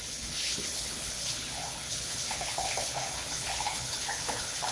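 Pot of creamy mushroom and spinach liquid simmering on the stove: a steady watery hiss, with small irregular bubbling pops in the second half.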